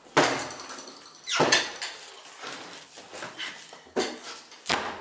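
Four sharp thumps and knocks, each dying away quickly, about a second or more apart.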